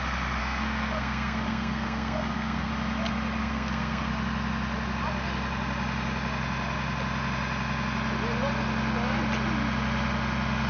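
Truck crane's engine running steadily as a low, even hum while it hoists a heavy load.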